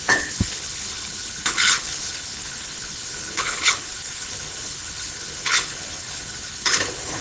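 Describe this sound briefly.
Rice-flour-coated vegetable slices sizzling steadily in a few drops of oil on a flat pan.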